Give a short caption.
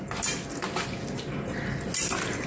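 Wet squelching and slapping of a hand rubbing spice paste into soft raw Bombay duck fish on a steel plate.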